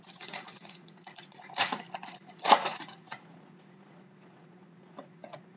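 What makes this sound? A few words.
card pack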